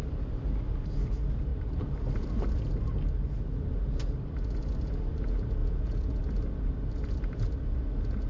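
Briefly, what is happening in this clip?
Daihatsu Mira Tocot driving, its engine and tyres making a steady low road rumble, with a few light knocks along the way.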